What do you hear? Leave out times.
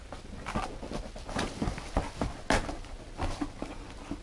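Hands rummaging in a cardboard box: paper rustling and scraping against cardboard.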